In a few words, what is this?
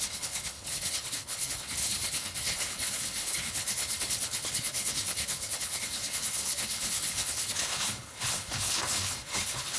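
scrubbing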